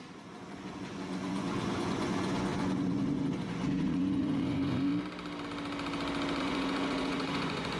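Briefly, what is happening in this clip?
A sharp knock.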